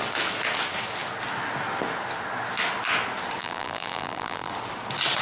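Scissors cutting into a cardboard mailer. Scattered short snips and clicks as the blades and cardboard are worked, with a quick run of them near the end.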